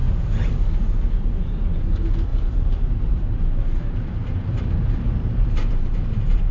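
Steady low rumble of a moving vehicle, with scattered light clicks and rattles.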